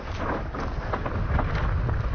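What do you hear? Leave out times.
Mountain bike descending a steep, rutted stony trail: a constant low rumble of wind and riding on the microphone, with a rapid clatter of tyres and bike over loose stones.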